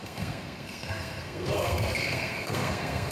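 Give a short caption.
Badminton play: sharp, irregularly spaced racket hits on the shuttlecock and thuds of feet on the court.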